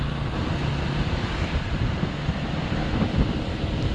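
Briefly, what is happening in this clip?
Honda ADV 150 scooter's single-cylinder engine running as it rides through traffic, with wind buffeting the microphone.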